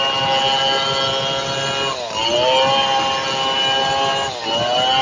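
Large two-stroke chainsaw running at high revs while ripping lengthwise through a log. Its pitch dips briefly and recovers about two seconds in and again near the end.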